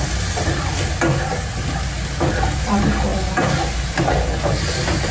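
Cherry tomatoes and sliced mushrooms sizzling in a non-stick frying pan as a plastic spatula stirs them. The spatula scrapes and knocks against the pan several times, sharpest near the start and about a second in.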